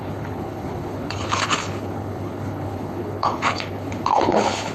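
Salt sprinkled by hand onto flour in a steel bowl, a faint soft rustle, followed by a few sharp clicks and knocks of a container being handled, loudest about four and a half seconds in.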